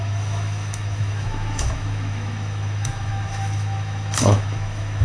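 Steady low electrical hum with a few scattered computer-mouse clicks; the loudest click, with a slight thud, comes about four seconds in.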